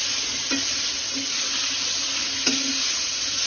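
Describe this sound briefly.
Fish and vegetable curry frying in oil and turmeric in a metal karai, a steady sizzle, while a spatula stirs the pieces and knocks against the pan a few times.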